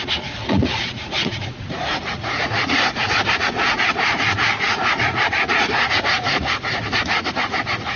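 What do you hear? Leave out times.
Cloth rubbing and wiping over a car's plastic dashboard.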